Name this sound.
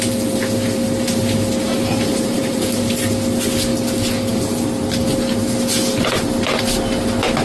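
hum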